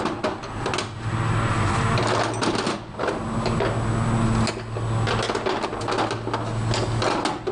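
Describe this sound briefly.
Tools and hardware clattering and clicking as someone handles gear in the back of a van, with a low steady hum that comes and goes several times.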